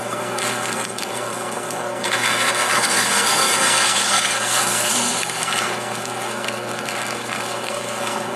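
Band saw running, its blade slicing through a wooden block pushed on a crosscut sled, over a steady motor hum. The cutting is loudest from about two and a half to five and a half seconds in, and the sound cuts off suddenly near the end.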